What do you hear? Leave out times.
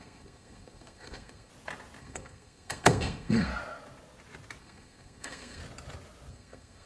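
Scattered light clicks and knocks from a cloth headliner being handled and worked into place against the roof bows.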